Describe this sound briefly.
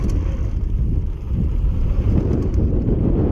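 Mountain bike tyres crunching over a dry dirt and gravel trail on a fast descent, with a steady low rumble and constant rattling and clicking from the bike over the bumps.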